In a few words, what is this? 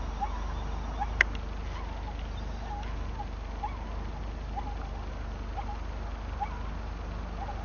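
animal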